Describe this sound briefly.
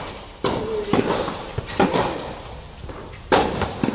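A tennis rally on an indoor court.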